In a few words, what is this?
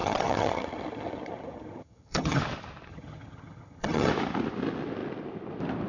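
fireworks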